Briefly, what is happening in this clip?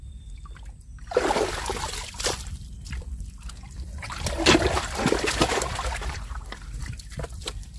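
Wet mud squelching and sloshing as hands dig and reach down into a deep mantis-shrimp burrow, in irregular bursts with small wet clicks.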